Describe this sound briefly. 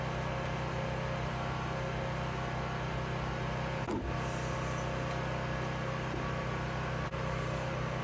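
Steady low hum in a small room.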